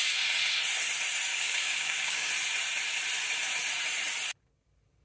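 Handheld steam cleaner jetting steam through its nozzle onto a greasy gas-stove burner: a loud, steady hiss that cuts off suddenly about four and a half seconds in.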